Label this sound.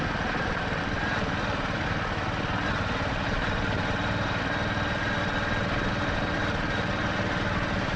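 motorcycle engine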